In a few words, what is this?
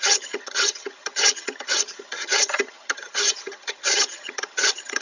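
knife sharpener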